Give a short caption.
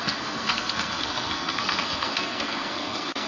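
OO gauge model locomotive, a model of the steam engine Tornado, running past on its track: a steady running noise with light, irregular clicks of the wheels over the rail joints.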